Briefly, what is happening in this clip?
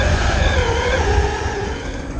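Radio-controlled Tamiya G6-01 truck's electric motor and gears whining close to the onboard microphone, the pitch rising and falling with the throttle several times, over a low rumble of tyres on concrete.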